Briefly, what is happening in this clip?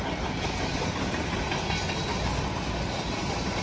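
Union Pacific freight train rolling past, its cars making a steady, loud rolling noise of wheels on rail.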